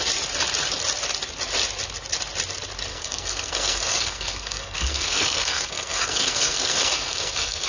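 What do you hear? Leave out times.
Steady crinkling and rustling with many small clicks as ground pork and shiitake mushroom filling is mixed and packed by hand into rings of bitter melon.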